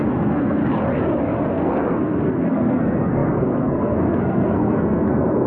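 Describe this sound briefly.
A formation of four KAI T-50B Golden Eagle jets flying past with a steady jet roar.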